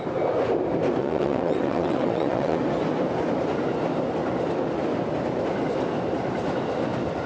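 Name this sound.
train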